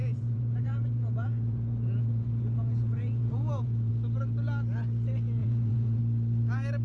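Car engine and exhaust drone heard inside the cabin while driving: a loud, steady low hum at constant pitch, with no revving.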